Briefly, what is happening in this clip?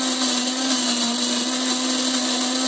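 Cuisinart DBM-8 Supreme Grind burr mill grinding whole coffee beans: a steady electric motor whine with the grinding of beans.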